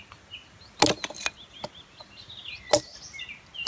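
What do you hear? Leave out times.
Hatchet splitting small pieces of seasoned hardwood into kindling on a log chopping block.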